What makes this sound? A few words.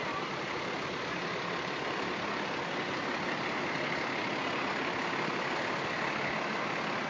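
fire truck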